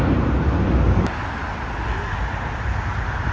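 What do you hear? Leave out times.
Twin-engine jet airliner taking off and climbing out.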